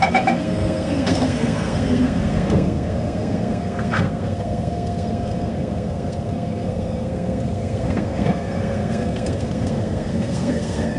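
Singapore MRT train's door-closing warning beeps, a quick series of pulses at the start. Then the train's running noise, a steady low rumble and hum inside the carriage, as it pulls out of the station. An onboard announcement chime starts at the very end.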